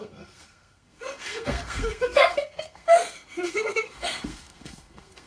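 A child laughing and giggling in several short, high-pitched bursts, with a low thud about one and a half seconds in.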